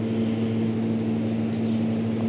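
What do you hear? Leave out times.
A steady low hum over a constant hiss.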